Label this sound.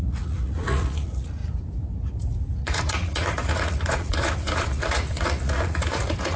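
ratchet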